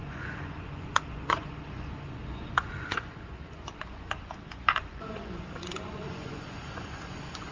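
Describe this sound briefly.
Sharp plastic clicks and light clatter, about a dozen at irregular intervals, as the electrical connectors are unclipped from the ignition coils on a Maruti Suzuki Baleno's petrol engine and the coils are worked loose.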